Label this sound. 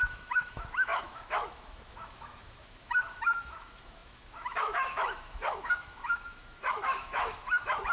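dog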